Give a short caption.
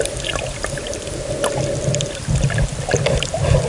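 Underwater recording.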